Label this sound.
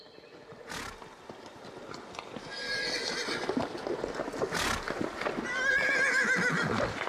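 horse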